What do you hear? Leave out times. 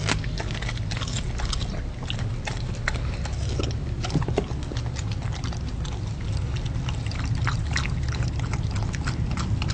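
A Kelpie–German Shepherd cross dog chewing raw turkey steaks from a stainless steel bowl, with many short irregular wet clicks and crunches, over a steady low rumble.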